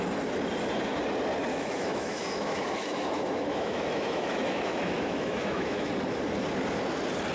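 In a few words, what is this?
freight train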